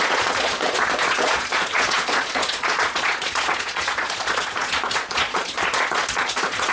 Sound effects > Human sounds and actions
Applause bus
applause, cheer, clap, crowd, FR-AV2, freesound20, indoor, mixed, NT5, processed, Rode, solo-crowd, Tascam, XY